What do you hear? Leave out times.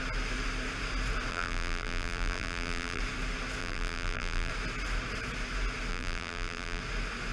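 Snowmobile engine running under way.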